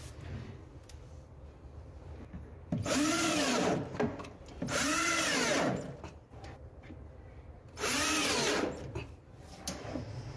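Cordless drill driving small black half-inch screws through a metal drawer slide into the cabinet's side panel: three runs of about a second each, near the middle and about three-quarters of the way in, the motor's whine rising and then falling in pitch each time, with light clicks of handling in between.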